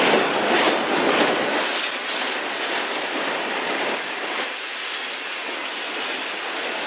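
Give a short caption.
Freight cars of a passing manifest train (steel coil cars, covered hoppers and open gondolas) rolling by close at hand: a steady rumble of steel wheels on rail with clickety-clack over the joints.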